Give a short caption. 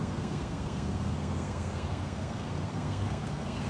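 Outdoor ambience: a steady low hum with a few faint bird chirps, and light clicks from plastic rod-holder parts being handled.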